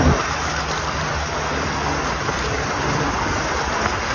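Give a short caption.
Small electric dirt bike ridden over bumpy ground: a steady rumble of the ride.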